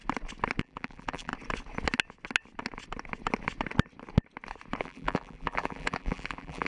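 A Schipperke's paws crunching and scuffing on gravel as it trots, heard close up from a camera worn on the dog, with sharp knocks among the footfalls. The footsteps stop suddenly near the end.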